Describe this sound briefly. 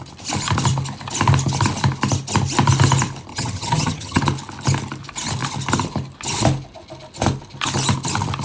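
Hobby servo motors of a 3D-printed robot arm whirring and chattering in quick starts and stops as the arm is driven about by joystick, over a low steady buzz.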